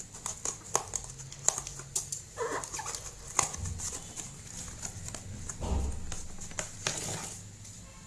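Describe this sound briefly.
Steel scissors snipping and crunching through a cardboard shipping box, a run of sharp clicks.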